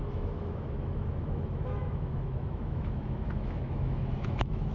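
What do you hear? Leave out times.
Steady outdoor background noise with a strong low rumble.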